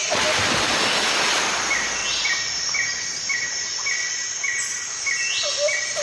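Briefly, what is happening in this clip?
Forest birdsong.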